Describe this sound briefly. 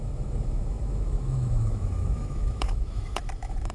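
Low, steady rumble of a car driving, heard from inside the cabin through a dashcam.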